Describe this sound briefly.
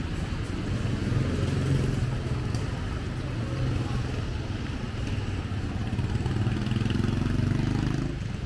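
Street traffic passing close by.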